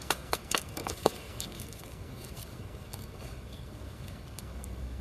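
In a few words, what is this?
knife on wood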